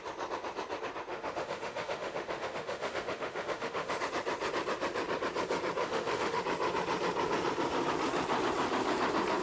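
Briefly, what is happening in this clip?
Dapol O gauge Terrier tank locomotive and its freight wagons running on Peco O gauge track.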